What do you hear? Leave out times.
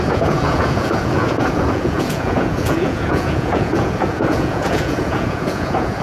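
Passenger train coaches running over jointed track, the wheels clicking irregularly over the rail joints above a steady low rumble, heard from an open carriage window.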